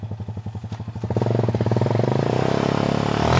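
ATV engine running with a steady popping pulse as it approaches. It grows louder about a second in and revs up near the end.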